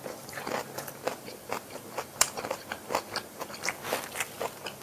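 A person chewing a mouthful of food close to a lapel microphone: short, wet mouth clicks and squelches, irregular at about three a second.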